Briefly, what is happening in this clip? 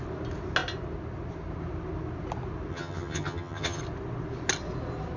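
Metal clinks and knocks from a coil spring, a screw-type spring compressor and a shock absorber being handled and fitted together: a few sharp strikes.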